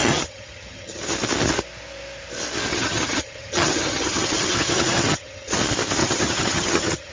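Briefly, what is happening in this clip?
Motor-driven grinding disc grinding a small steel blank held in pliers.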